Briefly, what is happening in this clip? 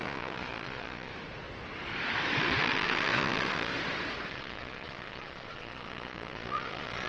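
Small waves washing up on a sandy beach.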